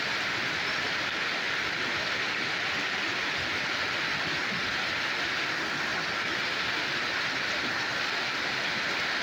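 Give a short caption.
Fast mountain river rushing over a stony bed: a steady, unbroken wash of water noise.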